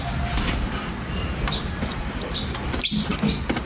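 A few short, high bird chirps scattered over a low steady background hum, the sharpest and loudest about two and a half seconds in.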